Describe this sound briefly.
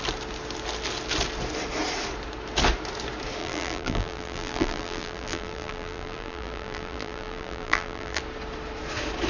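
Handling noises: a clear plastic bag holding a jersey crinkling and rustling, with scattered knocks and taps as a cardboard box is handled. A faint steady hum runs underneath.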